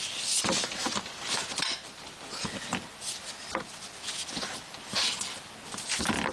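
Irregular sharp metal clicks and knocks from a half-inch ratchet and a stretch-fit belt installation tool on the crankshaft pulley as the engine is turned over by hand to roll the belt on. The loudest is a short cluster of knocks near the end.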